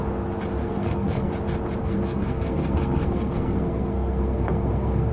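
Fibreglass cleaning pen scrubbing a circuit-board pad in runs of quick, faint scratching strokes, about six a second, with pauses between them. It is cleaning water-damage contamination off the pad so that solder will stick. A faint steady hum runs underneath, and there is one small click a little before the end.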